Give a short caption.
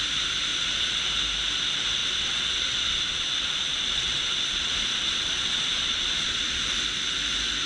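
IAR IS-28M2 motorglider in flight: a steady, unchanging drone of engine and rushing air, heard from a camera on the tail, with a bright steady whine over the rush.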